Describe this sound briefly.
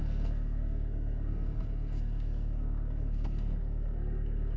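VW Golf VII 1.6 TDI four-cylinder diesel idling steadily after a cold start at −8 °C, at about 1000 rpm.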